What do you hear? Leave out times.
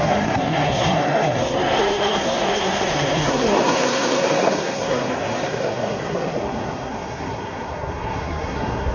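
Beechcraft B200 Super King Air's twin PT6A turboprop engines on landing approach, a low propeller drone under a high turbine whine.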